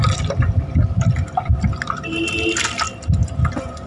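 Water poured into a plastic bottle and running out through holes in its side, splashing and dripping irregularly into a metal tray, with a sharp click about three seconds in.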